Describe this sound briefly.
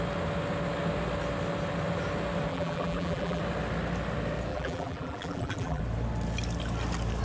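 Komatsu PC78 compact excavator's diesel engine running steadily under load as it digs and swings.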